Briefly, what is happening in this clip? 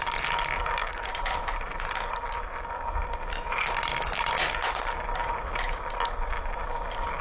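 Wooden balls rolling round and round a wooden bowl of a wooden marble run: a continuous rolling rumble with many clicks as the balls knock into one another and the bowl.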